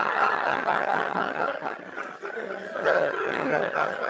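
Audience laughing in response to a joke's punchline, the laughter dying down and then swelling again about three seconds in.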